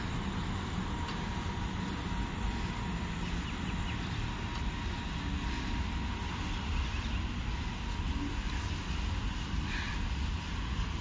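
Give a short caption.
PKP Cargo ET22 electric freight locomotive and its train of open coal wagons passing at close range: a steady rumble of wheels on rail, with a thin steady whine above it and a few faint clicks.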